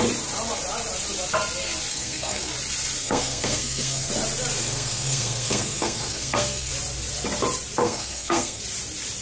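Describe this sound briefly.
Grated paneer being stirred into a frying onion-tomato mix with a wooden spatula in a nonstick kadai: a steady sizzle.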